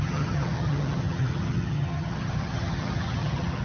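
Dense road traffic idling and moving slowly in a jammed street, a steady low engine hum.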